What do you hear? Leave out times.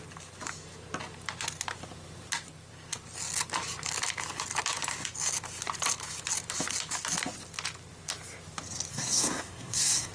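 Plastic of a LEGO polybag crinkling and crackling as it is handled, opened and emptied, in runs of short irregular crackles with brief pauses.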